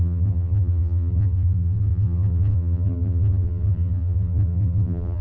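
LS1 V8-powered Nissan Patrol 4WD heard from inside the cabin, its engine and drivetrain droning steadily while driving a dirt track. Faint rattles and knocks come through now and then.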